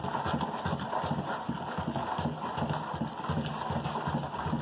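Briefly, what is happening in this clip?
Long spoon stirring washing powder and baking soda into hot water in a plastic mixing bowl to dissolve them.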